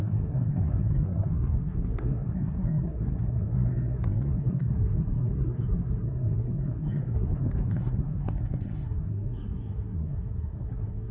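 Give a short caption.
Engine and road noise heard inside a Maruti Suzuki Swift's cabin while driving.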